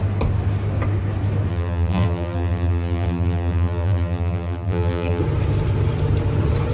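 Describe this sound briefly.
Metal spatula stirring and scraping plain white rice vermicelli in a wok as it is dry stir-fried for wok hei.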